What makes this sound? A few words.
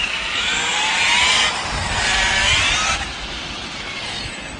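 RC car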